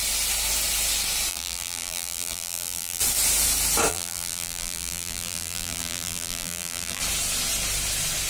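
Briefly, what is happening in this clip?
Shallots, garlic and freshly added tomato sizzling in hot oil in a pan.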